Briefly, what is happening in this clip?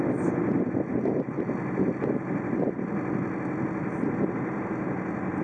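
Steady wind blowing across the microphone, with a vehicle engine running underneath.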